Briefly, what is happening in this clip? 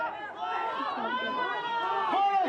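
Several voices shouting and calling out over one another, sideline spectators and players during a rugby match, with no clear words standing out.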